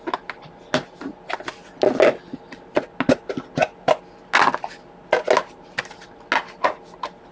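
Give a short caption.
Plastic meal boxes clacking and knocking together as they are nested inside one another and handled: an irregular run of sharp clicks and taps.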